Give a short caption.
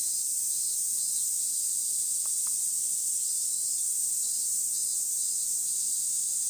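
A chorus of cicadas making a steady, high, unbroken hiss. A few faint, brief squeaks come through now and then.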